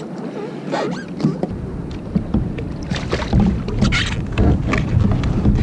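Sea water splashing and sloshing beside a kayak as a thrashing lingcod is scooped into a landing net, with knocks of gear against the hull. A low wind rumble on the microphone runs under it from about one and a half seconds in.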